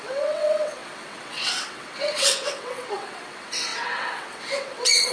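Hyacinth macaw making a run of short, low-pitched calls, one rising and falling, mixed with soft raspy chatter, with a louder rough call near the end. These are the playful sounds of a happy macaw.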